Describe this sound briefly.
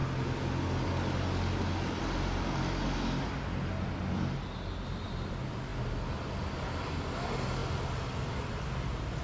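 Busy city street traffic: vehicle engines running close by, making a continuous low rumble with cars and buses passing.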